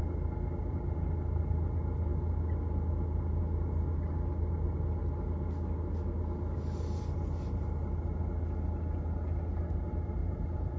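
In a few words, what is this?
boat engine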